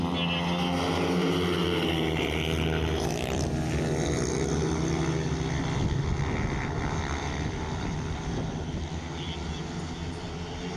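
A pack of long-track racing motorcycles, with single-cylinder 500 cc methanol engines, running flat out. It is loudest as they pass close about one and a half seconds in, then drops to a steady drone as they race away down the far side of the track.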